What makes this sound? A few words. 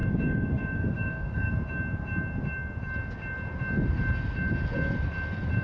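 crossing bell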